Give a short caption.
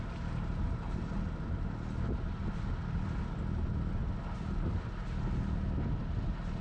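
Wind buffeting the microphone over a sailboat's inboard diesel engine running steadily under way.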